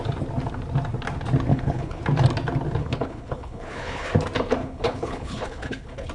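Big Shot die-cutting machine being hand-cranked, feeding a cutting-plate sandwich with a circle die and cardstock through its rollers: a run of irregular mechanical clicks over a low rumble.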